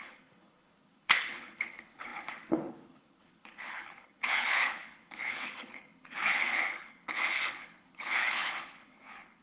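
Hand rubbing and scraping small treats across a wooden tabletop, with a sharp tap a little under one and a half seconds in, then five rasping strokes in a row.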